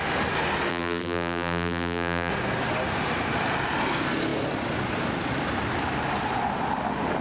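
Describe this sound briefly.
Street ambience of steady road traffic with people's voices mixed in.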